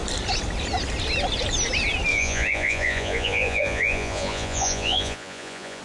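Birds chirping and calling in quick, varied rising and falling notes over a steady low rumble of wind. Near the end the sound drops sharply quieter.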